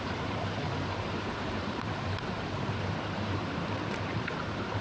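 Steady rush of a flowing stream. About two seconds in, two sharp taps half a second apart as an egg is knocked to crack its shell, then fainter clicks of the shell being pulled open a little later.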